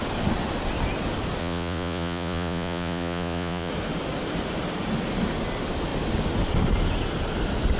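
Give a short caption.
Steady rush of a shallow mountain stream's flowing water. A few brief thumps stand out over it.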